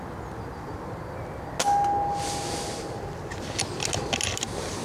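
A regulated .22 PCP air rifle (Daystate Wolverine R) fires once about two seconds in: a sharp crack followed by a ringing tone that fades over about a second. About a second and a half later comes a quick run of metallic clicks as the sidelever is worked to load the next pellet from the magazine.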